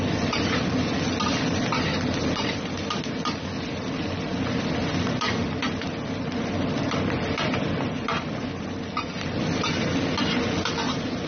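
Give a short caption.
Sliced onions sizzling in a little oil in a stainless steel wok, stirred with a metal spatula that scrapes and clinks against the pan in frequent sharp knocks.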